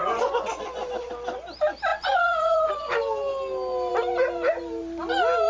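Dog howling: long drawn-out howls that slide slowly down in pitch, one ending about four and a half seconds in and a new one starting soon after.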